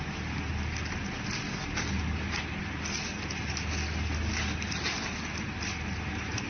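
Snack packing machine running with a low hum that rises and falls, over frequent short clicks and plastic crackles from filled snack bags being handled and set on a scale.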